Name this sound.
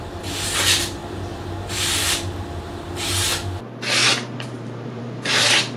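knife cutting paper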